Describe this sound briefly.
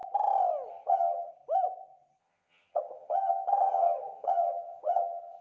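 Spotted dove (tekukur) cooing in four phrases of about five quick hooked coos each, separated by short pauses. It is the sharp call of a dove in breeding mood.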